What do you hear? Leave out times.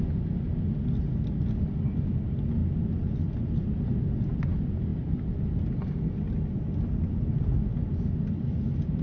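Steady low rumble inside the cabin of an Airbus A350-900 as it taxis: the Rolls-Royce Trent XWB engines at idle and the landing gear rolling over the concrete, with a couple of faint ticks.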